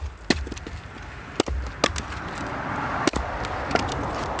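Sharp wooden knocks of firewood being split with a Fiskars axe on a chopping block, with split pieces clacking against each other. There are about six knocks, one of them with a heavier thud, and a rustle in the middle.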